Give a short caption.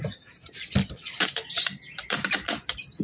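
Knocks and clicks of a wooden egg incubator's lid being shut and handled, with its metal slide bolt.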